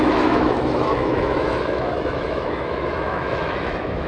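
A propeller-driven light aircraft's engine and a Westland Scout helicopter's turbine and rotor, droning together as they fly past. The sound eases off a little after about a second.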